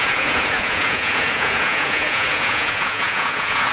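Heavy rain pouring onto a flooded street, a steady dense hiss of drops splashing into standing water.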